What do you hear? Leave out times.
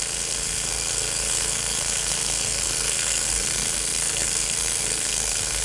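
Microcosm M88 miniature brass beam steam engine running at high speed.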